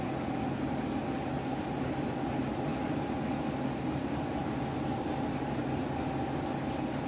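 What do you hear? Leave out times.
Rice mill machinery running steadily while milling palay: a loud, even mechanical drone with a constant hum.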